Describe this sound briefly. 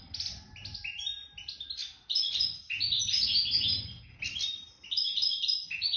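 A nest-raised songbird singing.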